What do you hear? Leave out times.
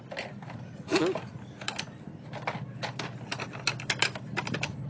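Wooden boards clacking as they are laid and knocked into place on the floor frame, over a low hum.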